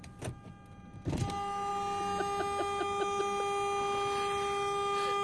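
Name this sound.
car horn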